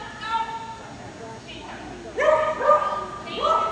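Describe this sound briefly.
A dog barking in sharp, high yips.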